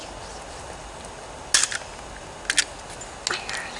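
Riveting tool closing an eaglet's rivet leg band: one sharp pop a little under two seconds in, then a few lighter clicks of the tool.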